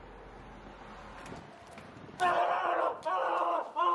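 A low background hum, then about two and a half seconds in, a person yells in two loud, drawn-out shouts.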